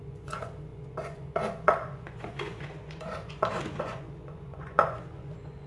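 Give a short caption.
Cleaver chopping shallots and red chillies on a wooden cutting board: sharp knocks of the blade on the board in irregular runs, with short pauses between them.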